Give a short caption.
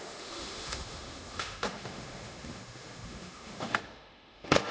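Skateboard wheels rolling on pavement, with several sharp clacks as the board pops and strikes the ground and a wooden ledge.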